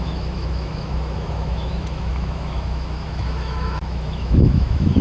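Outdoor ambience with insects droning steadily in the vegetation and a low background rumble. A few louder, muffled low thumps come near the end.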